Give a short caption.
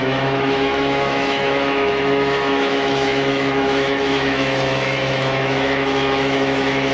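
Motor-driven clog-boring machine running steadily, its spoon bit cutting into a wooden clog: a steady hum of even tones with a rough hiss of wood being cut above it.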